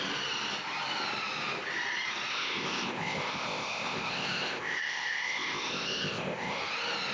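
1:10 scale Lamborghini Murciélago RC car's small electric motor whining and its tyres running on a hardwood floor. The whine rises and falls in pitch as the car speeds up and slows, with a few brief dips.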